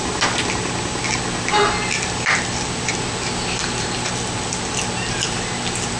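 Ring-tailed lemur chewing and biting willow leaves and twigs: scattered sharp clicks and crunches at irregular intervals, the loudest a little over two seconds in.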